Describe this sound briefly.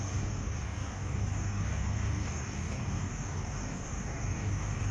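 Steady low rumble of road traffic, with a continuous high-pitched hiss above it.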